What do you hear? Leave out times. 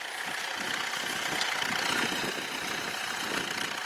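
1939 Allis-Chalmers Model U tractor's four-cylinder engine running steadily under load, pulling a trailed plough.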